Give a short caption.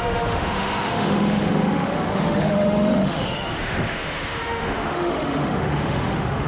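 Go-kart engine running under power.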